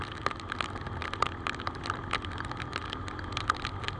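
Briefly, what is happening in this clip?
Benelli TNT25 motorcycle running steadily at highway speed in heavy rain. Raindrops strike the camera as many sharp ticks over the steady rush of the ride and the engine's low hum.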